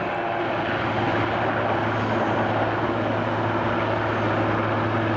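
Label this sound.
helicopter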